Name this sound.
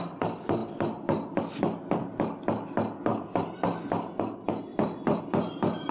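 tapping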